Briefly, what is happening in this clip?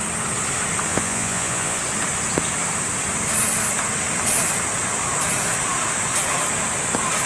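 Steady hiss of rain with scattered drips ticking, under a steady high-pitched drone.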